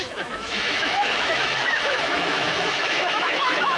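High-pressure car-wash hose spraying water in a steady rush, with voices over it.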